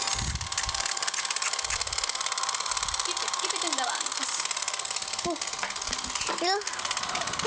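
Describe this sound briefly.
Battery-powered Disney Frozen bubble machine's fan motor running steadily, blowing bubbles.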